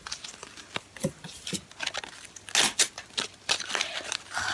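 Foil trading-card pack wrappers being torn and crinkled by hand, in short sharp rips and crackles, with one loud rip about three seconds in.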